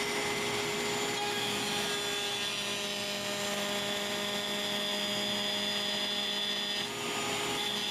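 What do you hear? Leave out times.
Router table running a round-over bit, cutting a rounded edge along an oak board. A steady motor whine over cutting noise.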